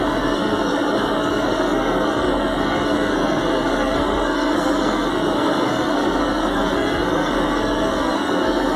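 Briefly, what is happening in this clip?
Steady, even droning noise with no separate events and no voices.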